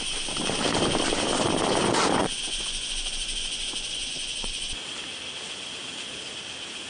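Crackly rustling of fabric and clothing being handled for about three seconds, stopping suddenly, then a few soft clicks. A steady high insect chorus runs underneath.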